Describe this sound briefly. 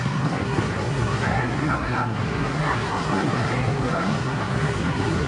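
Massed off-road motorcycle engines, many dirt bikes running at once in a loud, continuous drone.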